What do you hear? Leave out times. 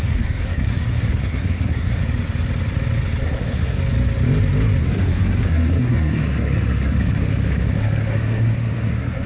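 A stream of motorcycles, BMW GS adventure bikes among them, riding past one after another and accelerating away. The engines are loud, and their pitch rises several times as bikes pull off.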